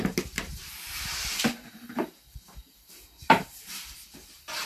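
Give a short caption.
Long thin wooden rolling pins rolling out flatbread dough on round wooden boards: irregular rubbing and swishing, with scattered knocks of wood on wood.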